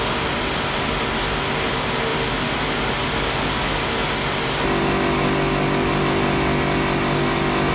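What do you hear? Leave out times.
Steady hum of refrigeration and ventilation machinery, with the fan and compressor of a Danfoss Optyma condensing unit running and giving off several steady tones.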